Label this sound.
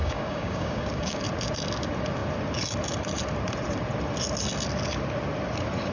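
foil packet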